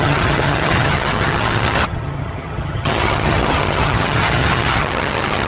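Wind noise and rustling outdoors, a steady hiss with a low rumble. It drops abruptly to a quieter stretch about two seconds in and comes back about a second later.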